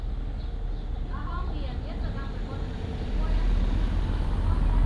枋山鄉枋山路, Fangshan Township - Small village
Small village, traffic sound, birds sound